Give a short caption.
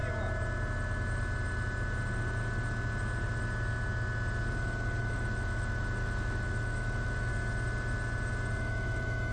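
Ultrasport 555 helicopter's turbine engine running steadily, heard from inside the cockpit: several high, steady whine tones over a deep drone.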